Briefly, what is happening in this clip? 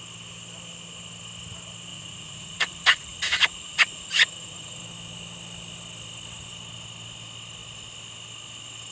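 Steady dusk chorus of crickets and other insects in a rural field, with a steady low hum underneath.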